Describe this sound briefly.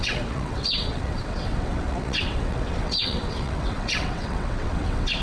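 Eurasian tree sparrows chirping.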